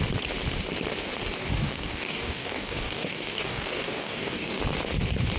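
Steady rain with a constant hiss and scattered individual drops striking a surface, with a short run of louder, heavier drop impacts about five seconds in.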